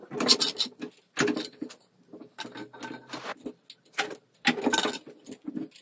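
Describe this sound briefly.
Irregular metal clicks, knocks and scraping from a rusty cleaver tang being clamped in a steel bench vise and worked straight, with a few sharper knocks among them.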